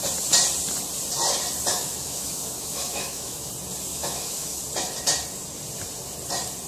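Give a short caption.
Dry, papery garlic skins crackling and rustling as cloves are peeled by hand with long fingernails.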